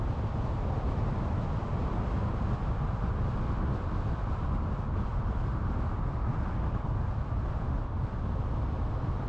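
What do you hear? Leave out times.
Steady road noise of a car driving at a constant speed: a low rumble of tyres and wind that stays even throughout.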